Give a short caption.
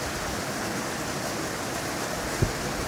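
Backpacking gas canister stove burning under a steel pot: a steady hiss of the lit burner.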